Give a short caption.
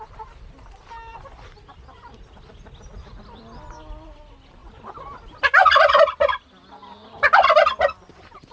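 Chickens in a pen clucking and calling softly.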